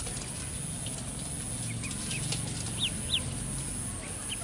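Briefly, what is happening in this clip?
Ducklings peeping: many short, high peeps.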